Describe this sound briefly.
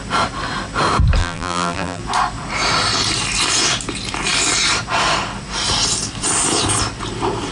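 Close-miked eating of spicy sea snails: a string of wet sucking and slurping sounds as the meat is drawn out of the shells and chewed.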